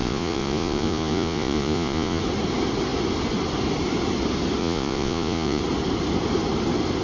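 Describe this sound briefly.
Steady low rumbling noise with no distinct events, unchanging throughout.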